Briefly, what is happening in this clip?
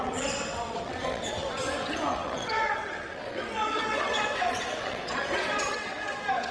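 Voices of players and spectators chattering in a school gymnasium during a stoppage in play, with a basketball bouncing on the hardwood floor.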